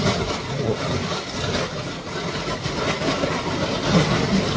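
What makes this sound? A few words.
rustling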